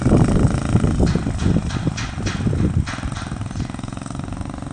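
A motor vehicle engine running close by, with some clatter in the first few seconds, then fading gradually over the last two seconds.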